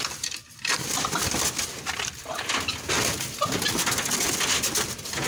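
Male peacock flapping its wings and scrambling against a wire-mesh cage while it is being caught: a dense run of irregular rustling flaps and knocks.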